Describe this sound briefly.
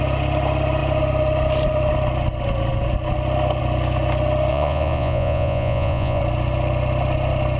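Motorcycle engine running at road speed under a steady rush of wind noise.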